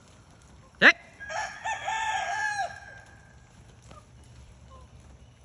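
A rooster crowing once, a broken crow about a second and a half long, just after a short, sharp rising cry.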